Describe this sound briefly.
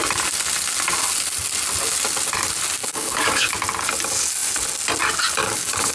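Tofu and mung-bean pancakes sizzling as they fry in oil in a nonstick pan, with clicks and scrapes of a metal slotted spatula turning them.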